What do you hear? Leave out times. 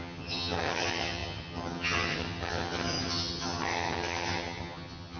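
Squash rally: the ball struck by racquets and thudding off the court walls in an irregular rhythm, with short high squeaks from the players' shoes on the wooden floor.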